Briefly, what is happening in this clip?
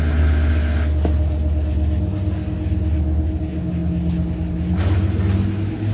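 Slime softened with added glue being kneaded, stretched and squeezed by hand, making wet, sticky squishing sounds, over a steady low hum.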